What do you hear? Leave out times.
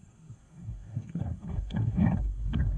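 Wind buffeting the microphone of a camera on a kayak's bow, with water splashing from the paddle strokes and slapping the hull.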